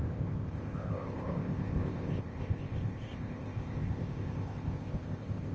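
Steady low road and engine rumble of a car cruising along a highway, heard from inside the cabin.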